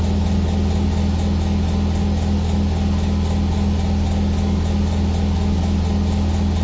A sound of a faulty water pumper operating, recorded in a bathroom of a rented apartment. Equalized a bit in an attempt to decrease the background noise level.